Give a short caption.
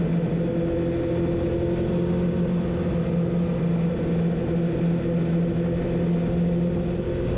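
A vehicle engine running at a steady, even pitch.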